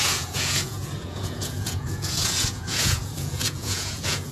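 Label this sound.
sand pouring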